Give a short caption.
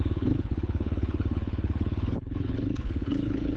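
KTM 350 XC-F single-cylinder four-stroke dirt bike engine running under load on trail, its note rising and falling as the throttle is opened and closed.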